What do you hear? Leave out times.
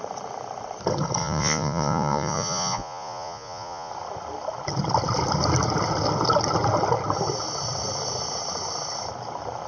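Scuba breathing heard underwater.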